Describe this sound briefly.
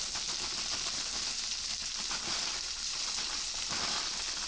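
Spicy Thai shrimp fried rice sizzling in butter in a skillet.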